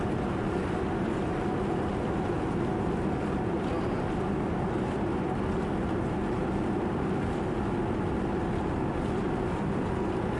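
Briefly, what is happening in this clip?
Boeing 787-9 cabin noise during the takeoff roll: the engines run at high thrust with steady rushing air and rumble, and faint steady whine tones sit above it.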